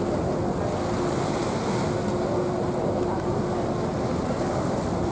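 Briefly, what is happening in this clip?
Steady rush of wind and water aboard a moving passenger boat, with the vessel's engine giving a faint, even hum underneath.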